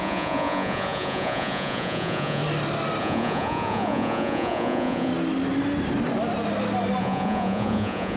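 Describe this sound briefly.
Super 1600 rallycross cars' 1.6-litre four-cylinder engines revving hard, the pitch climbing and dropping again and again through gear changes and corners, with more than one engine heard at once.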